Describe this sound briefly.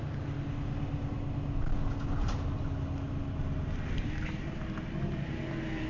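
Mercedes-Benz Citaro city bus running, a steady low engine drone with slowly shifting tones.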